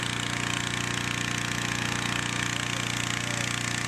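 Hot-air balloon inflator fan's small petrol engine running steadily at a fixed speed, with the rush of the air it blows.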